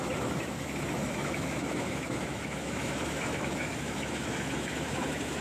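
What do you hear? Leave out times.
Gunung Biru corn combine harvester at work in standing corn: its engine running steadily under the clatter of the corn header as it takes in the stalks.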